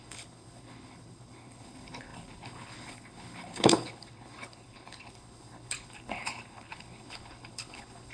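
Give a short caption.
A person chewing and biting into seafood boil food close to the microphone, with scattered short crunches and cracks.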